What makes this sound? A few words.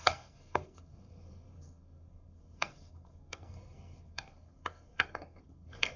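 plastic tube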